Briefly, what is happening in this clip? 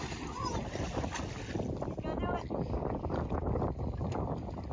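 Wind buffeting the microphone.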